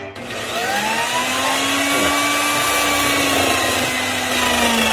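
Portable electric drill on a DIY lathe mount starting up suddenly with a rising whine, then running steadily with a sanding disc in its chuck. A carved wooden piece is held against the spinning disc, adding the rasp of wood being sanded, and the whine sags slightly under the load.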